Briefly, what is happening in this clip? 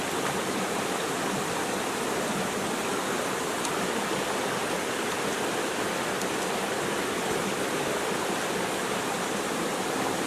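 Shallow rocky stream flowing steadily over stones, an even, unbroken rush of water.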